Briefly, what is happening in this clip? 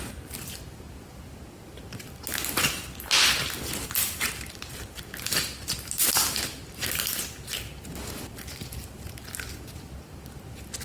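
Hands kneading, squeezing and pulling slime full of glitter flakes, giving sticky crackling and squelching sounds in irregular bursts.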